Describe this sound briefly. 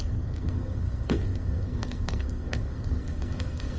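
Wood fire in a fire pit crackling, with irregular sharp pops.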